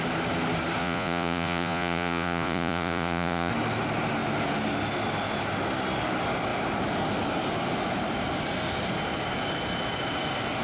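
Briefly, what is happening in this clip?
Fixed-wing airplane engines running steadily and loud.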